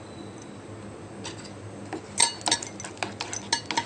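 A spoon clinking against the side of a bowl as egg batter is stirred briskly, a quick irregular run of clinks that starts a little past halfway.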